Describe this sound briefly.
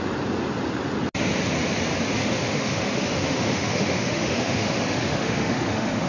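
Fast floodwater of a swollen mountain river rushing over rocks, a steady, unbroken rushing noise.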